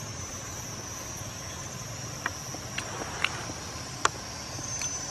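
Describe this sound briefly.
Insects droning in a steady, high, even tone, with a few short sharp clicks scattered through it.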